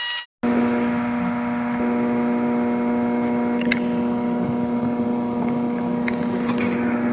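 Low, steady electrical mains hum with a few evenly spaced overtones. It drops out briefly just under half a second in, and there are faint ticks about three and a half and six seconds in.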